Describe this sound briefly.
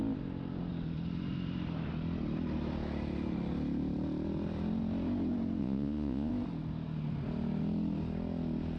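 Dirt bike engine running under load on a trail, its pitch rising and falling with the throttle, with a few brief drops in engine sound.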